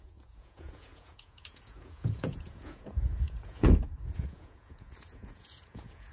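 Fishing rods and gear clinking and rattling as they are handled in a car's trunk, then a single heavy thump about four seconds in as the trunk lid is shut.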